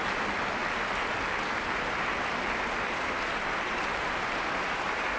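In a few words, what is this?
applause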